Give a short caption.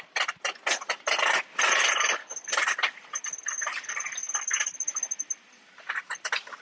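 Shopping cart rattling as it is pushed across a tiled floor.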